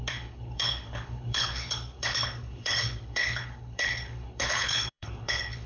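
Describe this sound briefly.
Metal fork knocking and scraping against a ceramic plate, pushing frozen ginger, garlic and green chilli paste off into a glass dish of chicken.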